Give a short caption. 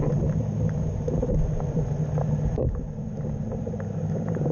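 Muffled underwater sound from a submerged action camera.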